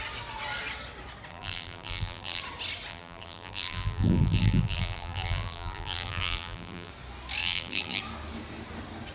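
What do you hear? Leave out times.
Monk parakeets squawking: a scatter of short, harsh calls.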